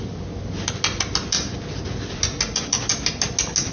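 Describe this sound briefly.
A series of sharp, light clicks in irregular clusters.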